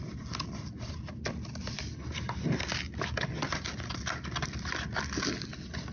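Clear plastic blister pack of a Matchbox die-cast toy truck crinkling and crackling as it is handled and pried open by hand, with irregular sharp clicks and scrapes; the sharpest snaps come about three and a half seconds in.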